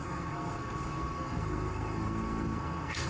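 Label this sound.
computer mouse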